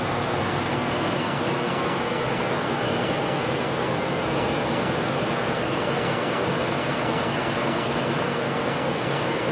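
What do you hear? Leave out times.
Loud, steady drone of large diesel engines running in a power-plant engine room, a dense unbroken engine noise with a deep hum that does not change.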